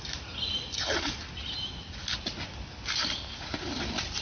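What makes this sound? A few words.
hive box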